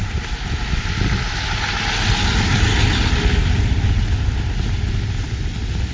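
Street ambience on a snowy road: a low, uneven wind rumble on the microphone, with a car passing and its sound swelling and fading midway.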